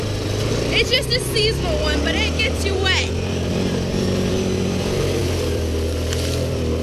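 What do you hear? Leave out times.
Side-by-side UTV engine running under load while driving in four-wheel drive, a steady low drone that steps up and down in pitch with the throttle.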